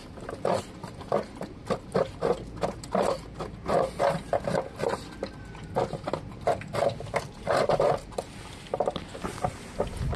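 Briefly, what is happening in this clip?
German shepherd puppy eating, with a run of quick chomping and crunching bites.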